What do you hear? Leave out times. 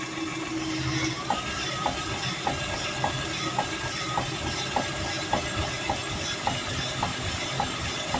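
Toyota Sienna minivan engine idling, with a whine that slowly rises and falls in pitch.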